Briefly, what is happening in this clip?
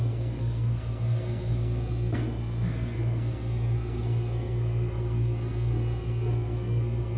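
Steady low hum inside an electric multiple-unit commuter train carriage.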